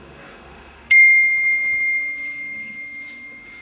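A struck object ringing: one sharp hit about a second in, then a single clear high ring that fades away over about three seconds.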